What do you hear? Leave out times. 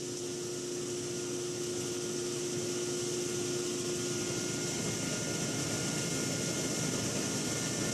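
Cable Management C1 wire granulator system with a 25 hp granulator running as it chops Romex and THHN wire and separates clean bare copper chops from the plastic insulation.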